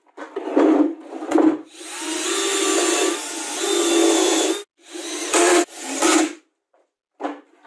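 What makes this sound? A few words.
wood scraping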